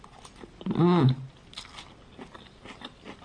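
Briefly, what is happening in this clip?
A person eating noodles close to the microphone: faint small clicks and smacks of chewing.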